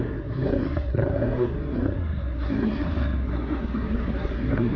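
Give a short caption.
Off-road side-by-side's engine running while driving on a trail, its pitch rising and falling as the throttle opens and closes.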